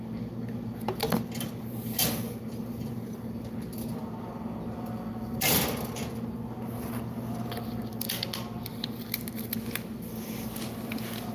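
Scattered sharp metallic clicks and taps as a green parakeet moves about its wire cage, the loudest about five and a half seconds in, over a steady low hum.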